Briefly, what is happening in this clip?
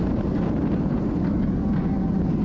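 Steady loud roar of wind buffeting the microphone mixed with the rumble of the Candymonium train running along the track at speed, heard from the front row of the Bolliger & Mabillard hyper coaster.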